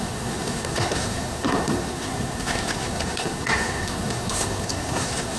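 A chrome fog light bezel being pressed into a plastic bumper cover: a handful of sharp plastic clicks as its clips snap into place. The clicks fall in the first four seconds, the loudest near the end of them.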